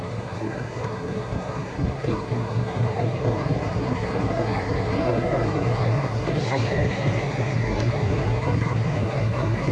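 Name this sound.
diesel locomotive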